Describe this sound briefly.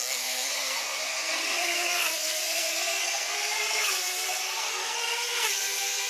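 Tiny 1.5 cc two-stroke model engine of a Class 1 tethered racing car, running at a high-pitched scream.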